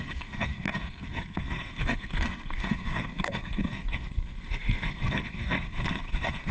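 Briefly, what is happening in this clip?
Running footsteps on a dirt and gravel trail heard through a bouncing chest-mounted camera.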